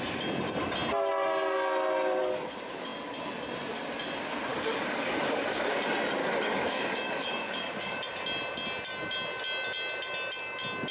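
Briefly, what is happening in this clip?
Railroad grade-crossing bell ringing steadily throughout while a train sounds its horn in four separate blasts, the last one the longest and falling slightly in pitch as the locomotive reaches the crossing. After the horn the train's wheels rumble steadily over the crossing.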